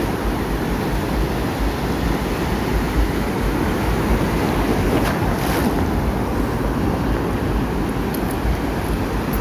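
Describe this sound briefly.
Sea surf washing steadily onto a beach.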